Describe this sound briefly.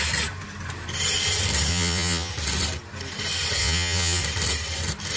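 Wood lathe turning a small wooden vase while a hand-held turning chisel cuts it: a hissing scrape of shavings in repeated passes, broken by short pauses, over the steady low hum of the lathe.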